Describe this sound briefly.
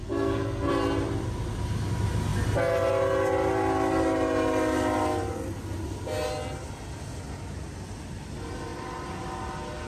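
Air horn of CSX ET44AH locomotive 3301, leading a freight train, sounding a series of blasts as the train approaches and passes: three long blasts with several short ones between. Under the horn, the low rumble of the locomotives and the train on the rails grows louder as it comes near.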